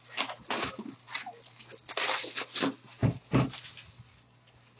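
Plastic shrink wrap being torn and crinkled off a sealed trading-card box, in quick irregular rustles. Two dull thumps a little past three seconds in, and the rustling dies down near the end.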